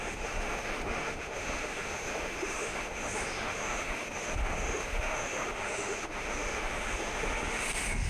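Rain-swollen river running full, a steady rush of flowing floodwater. Near the end, a gust of wind hits the microphone with a low rumble.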